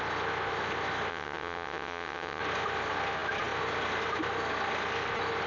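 Sonalika 47 RX tractor's diesel engine running steadily under load as it pulls a two-disc plough through the soil, with a few faint clicks.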